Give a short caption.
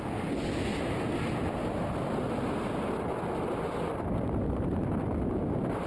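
Steady wind rushing over the camera's microphone during a tandem skydive under an open parachute canopy.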